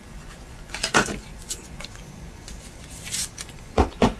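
Trading cards in clear plastic holders being handled on a table: a tap about a second in, then two sharp clicks a quarter-second apart near the end as the holders knock against the stack.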